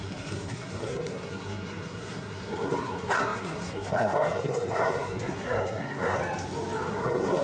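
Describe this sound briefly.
A steady low hum.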